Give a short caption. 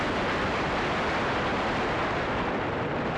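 Loud, steady rush of wind buffeting the microphone while travelling fast in the open, with no distinct engine note.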